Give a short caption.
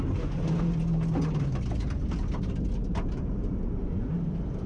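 Mitsubishi Lancer Evolution's turbocharged four-cylinder engine, heard inside a stripped, caged cabin, revving hard and falling back at each gear change, with a short sharp hiss at several of the shifts.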